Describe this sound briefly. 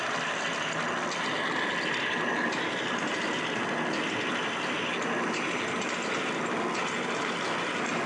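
Automatic barbed-wire making machine running steadily: a loud, continuous clatter of gears and the wire-twisting mechanism.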